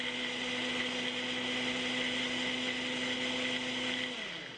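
Ninja Professional Plus blender running its Auto-IQ ice-crush program on a protein shake with ice: a steady, loud motor whir that slows down and winds to a stop about four seconds in.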